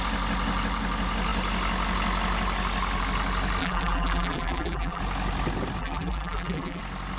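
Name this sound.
diesel engine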